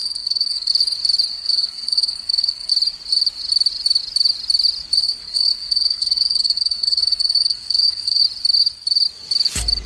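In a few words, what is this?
cricket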